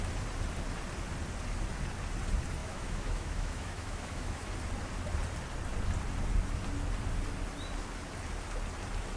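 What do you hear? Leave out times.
Steady rain falling, with a deep low rumble underneath.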